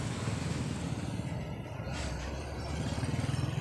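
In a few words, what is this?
motorcycle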